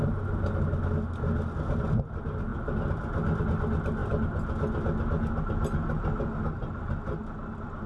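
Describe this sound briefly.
Seven-cylinder Wright R-975 Whirlwind radial engine of a North American Yale running at low power on the ground, heard from the cockpit.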